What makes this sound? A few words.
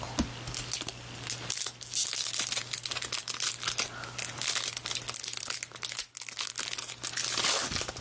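card pack wrapper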